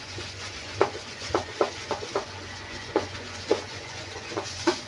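Wooden spoon stirring thick cake batter in a bowl: faint, irregular knocks and scrapes of the spoon against the bowl, about two a second.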